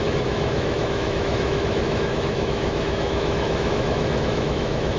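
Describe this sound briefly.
Boeing B-17 Flying Fortress's Wright R-1820 Cyclone nine-cylinder radial engines running, heard from inside the bare aluminium fuselage as a loud, steady drone with a fast, even throb.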